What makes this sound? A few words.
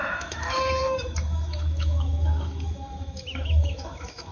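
chicken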